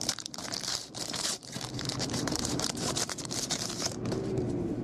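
Foil wrapper of an Elite Extra baseball card pack being torn open and crinkled by hand: a run of crackly rustling and tearing that dies down about four seconds in.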